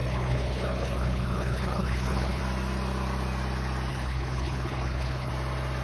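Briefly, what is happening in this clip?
Isuzu 4HF1 4.3-litre four-cylinder diesel engine running: idling.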